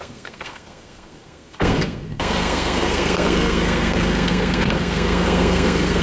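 A car door shuts with a loud thud a little under two seconds in. After it a car engine idles with a steady low hum heard from inside the car, with a few light clicks and knocks.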